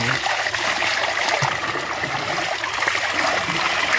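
Water pouring steadily from an outlet pipe in a concrete spring wall and splashing onto the wet ground below.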